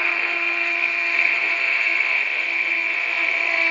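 Engine and propeller drone of a small passenger plane in flight, heard inside the cabin: a loud, steady hum with a high whine over it.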